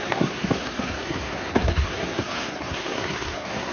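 Footsteps of someone running across grass, with a steady hiss of wind and movement noise on the microphone and a few faint, sharp clicks and thumps.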